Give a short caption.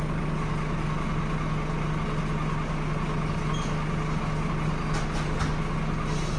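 Scania N320UB city bus diesel engine, heard from inside the bus. It runs steadily.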